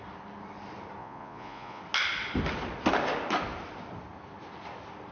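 A quick burst of knocks and thuds from close-range knife sparring, blows landing as the two fighters clinch. The sharpest, loudest knock comes about two seconds in, followed by several more over the next second and a half.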